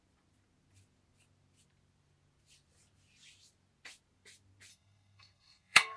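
Light scratching and rubbing of a hand inside a large aluminium bowl, in scattered short strokes. Near the end the metal bowl is knocked once: a sharp clank that rings briefly.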